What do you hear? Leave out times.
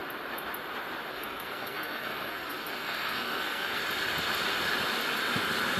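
ER9M electric multiple unit approaching.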